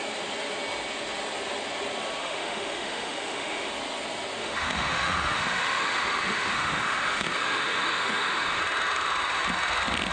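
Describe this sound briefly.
ILIFE V5 robot vacuum running: a steady whirr of its suction fan and brushes.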